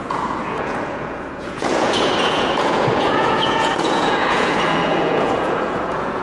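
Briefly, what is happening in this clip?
Tennis ball struck by racquets and bouncing on an indoor hard court during a rally.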